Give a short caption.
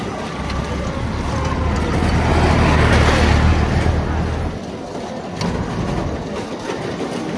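Road traffic heard from a moving bicycle.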